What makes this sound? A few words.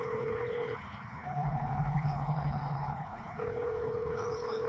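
ringback tone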